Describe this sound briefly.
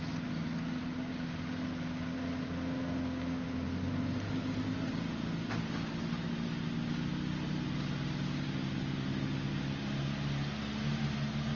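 Off-road 4x4 engine running steadily at low revs, its pitch drifting slowly up and down.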